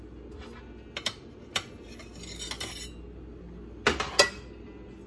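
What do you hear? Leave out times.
Metal cake server clinking and scraping against ceramic plates as a slice of dessert is lifted onto a plate: a few light taps, a stretch of scraping.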